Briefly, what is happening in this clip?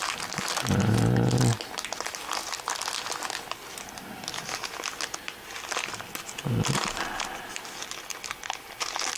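Crinkling and rustling of a small plastic parts bag being handled, with the small brass pivot balls inside clicking against each other in irregular bursts.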